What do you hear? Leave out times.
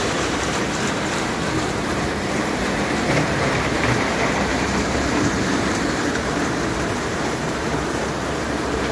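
JEP O-scale tinplate electric train running on metal track: a steady rattling rush of wheels on the rails.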